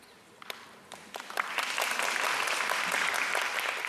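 Audience applauding: a few scattered claps about half a second in, swelling into full applause, which begins to fade near the end.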